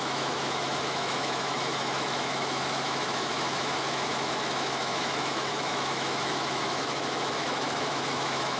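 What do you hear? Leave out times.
Light helicopter in cruise flight heard from inside the cabin: a steady drone of engine and rotor with a strong low hum under a wide rushing noise.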